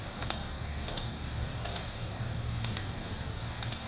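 Five faint computer mouse clicks, each a quick double tick of button press and release, spaced roughly a second apart over near-silent room tone with a low steady hum.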